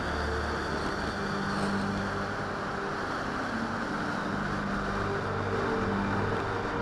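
Steady rushing wind over the microphone of a camera riding on an RC model plane flying low over snow. A faint high whine fades out in the first two seconds.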